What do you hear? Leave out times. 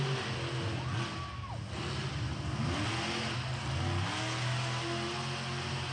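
Monster truck engine revving up and down, its pitch climbing and dropping several times.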